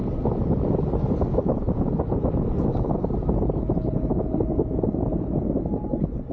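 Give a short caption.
Suzuki Jimny driving along a gravel forest track, heard from a roof-mounted camera.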